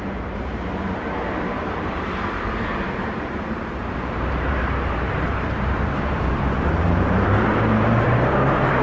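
Outdoor street traffic ambience. A low vehicle engine hum builds up and grows louder over the second half.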